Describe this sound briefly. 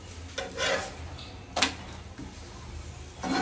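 Metal spatula scraping and clicking against an iron tawa as a chapati is pressed and turned: about five brief scrapes and knocks.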